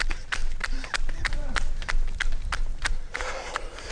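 Running footsteps in sandals slapping on a paved road, a quick even beat of about four steps a second.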